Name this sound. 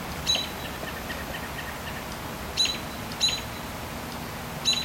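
chirps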